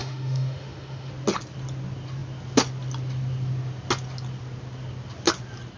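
Puffed-out cheeks struck with both fists, the trapped air popping out through pursed lips. Five sharp pops, evenly spaced just over a second apart.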